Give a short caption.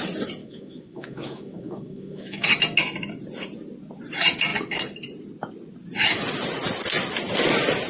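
Hands in work gloves handling small steel parts and a steel rule on a lathe's cross slide: rustling and scraping with scattered sharp metal clicks and clinks.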